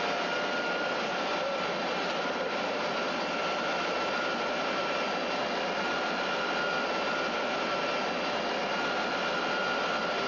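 Helicopter running steadily overhead: a continuous rush of rotor and turbine noise with a thin, steady high whine from the engines.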